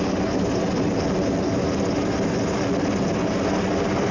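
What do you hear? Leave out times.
Sikorsky UH-60A Black Hawk helicopter in flight, its main rotor and twin turboshaft engines running loud and steady.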